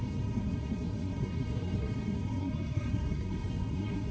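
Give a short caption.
Steady low rumble of the waiting train's diesel engine.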